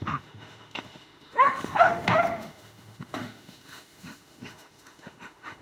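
Dingoes at play: a short run of high-pitched yelping calls about one and a half seconds in, amid light scuffling footfalls and knocks.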